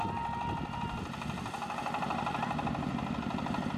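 Small engine running steadily with a fast, even chugging.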